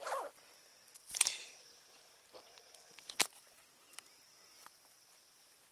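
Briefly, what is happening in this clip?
Footsteps and the rustle and scrape of brushing through grass and undergrowth on a steep, rough forest trail.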